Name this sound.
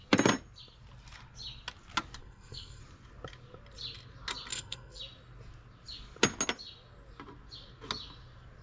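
hand tool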